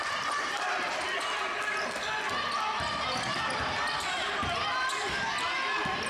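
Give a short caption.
Basketball bouncing on a hardwood court, with voices of players and spectators calling out throughout.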